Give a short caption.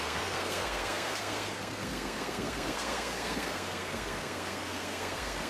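Hurricane wind and rain from a high-end Category 4 storm: a loud, continuous rushing noise that swells and eases with the gusts.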